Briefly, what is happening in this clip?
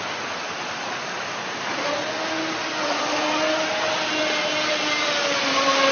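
Steady rush of fountain water.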